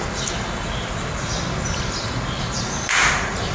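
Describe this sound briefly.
A person eating spicy noodle soup.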